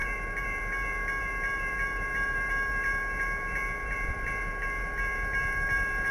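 Diesel locomotive idling: a steady low rumble with a high-pitched whine held on several steady tones, the upper ones pulsing faintly about three times a second.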